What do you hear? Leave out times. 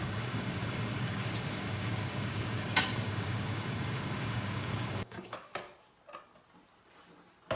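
Potato strips deep-frying in hot oil in a wok.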